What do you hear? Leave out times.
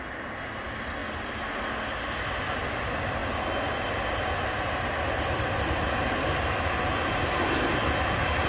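Boeing 777-300's twin turbofan jet engines running at taxi power: a steady jet whine and rumble that grows gradually louder as the airliner turns toward the listener.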